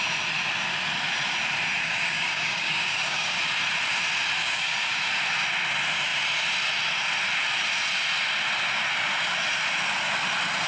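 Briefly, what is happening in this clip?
Airbus A321-211's CFM56-5B turbofan engines running at taxi thrust.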